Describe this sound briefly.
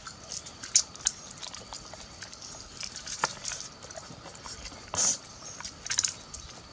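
Eating sounds from biting and chewing roasted duck meat off the bone.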